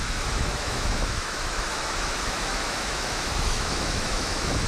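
Waterfall pouring onto rocks right beside the microphone: a loud, steady rush of falling water.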